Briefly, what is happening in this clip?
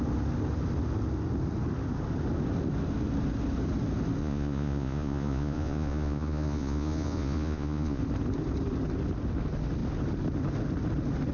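Motorcycle engine running steadily at road speed, its pitch shifting a little with the throttle, with wind rushing over the bike-mounted camera's microphone.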